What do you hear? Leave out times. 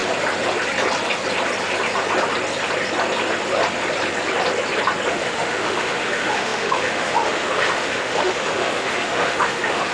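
Aquarium water circulation: a steady rush of splashing, bubbling water with a light crackle, from the tank's filtration running.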